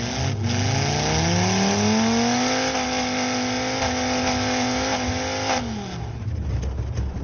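Demolition derby vehicle's engine, heard from inside the cab, revving up to high revs over about three seconds, holding steady there for about three seconds, then dropping back off.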